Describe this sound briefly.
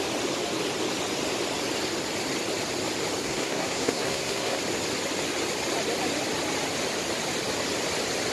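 Steady rush of falling water from Mantayupan Falls.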